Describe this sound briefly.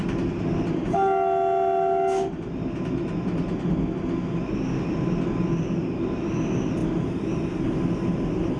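ATR 220 diesel multiple unit running along the line, heard from the driver's cab, with a steady engine and transmission hum and rail noise.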